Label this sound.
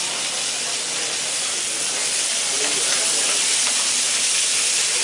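sizzling meat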